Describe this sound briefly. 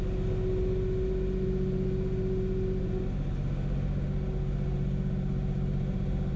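Tractor engine running steadily, heard from inside the closed cab.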